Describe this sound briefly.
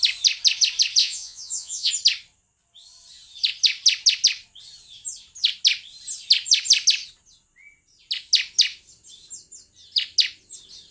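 Bar-winged prinia (ciblek) singing.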